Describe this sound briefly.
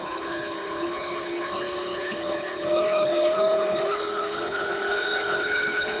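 Pedal-driven generator whining as it is pedalled harder. Its pitch climbs just before and holds fairly steady after, while the sound grows louder and its electrical output rises, lighting more bulbs on the load panel.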